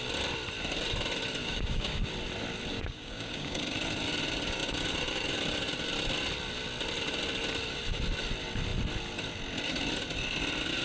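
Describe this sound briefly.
Off-road motorcycle engine revving up and down continuously as the throttle is worked, with a dozen or so sharp knocks and clatters scattered through it.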